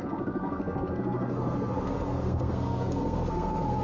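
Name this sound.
siren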